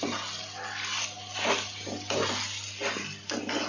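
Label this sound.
spoon stirring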